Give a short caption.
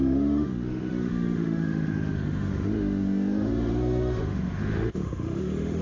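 Red Honda dirt bike's single-cylinder four-stroke engine, heard at riding speed, revving up and dropping back again and again as the rider accelerates and shifts gears.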